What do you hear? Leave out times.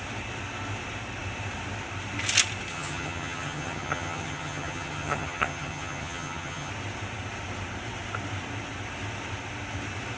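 Steady low hum of ventilation, with three sharp light clicks.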